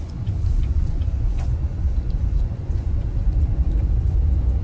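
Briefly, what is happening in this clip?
Road and wind rumble inside a moving car, a steady low noise that swells a few times.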